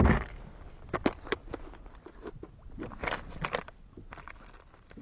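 Scattered clicks and knocks of gear being handled on a plastic kayak, with a clear plastic tackle box of lures taken out and handled; the loudest knock comes right at the start, then a few sharper clicks follow.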